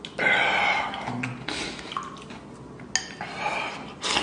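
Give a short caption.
A man slurping spicy noodle soup from a bowl and chewing: over a dozen short, loud slurps with chewing between them.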